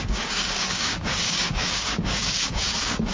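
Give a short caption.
Aluminum Jeep 3.7L cylinder head being hand-lapped face down across 220-grit adhesive sandpaper on a flat bench, resurfacing its gasket face.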